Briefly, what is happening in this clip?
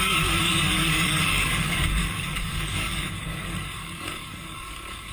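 Off-road racing engine heard onboard, revving hard and easing off again and again as the rider accelerates, shifts and slows through the track's jumps and turns. The pitch sweeps up and down continually.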